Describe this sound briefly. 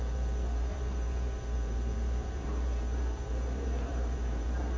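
Steady low electrical mains hum, with faint voices of people talking in the background.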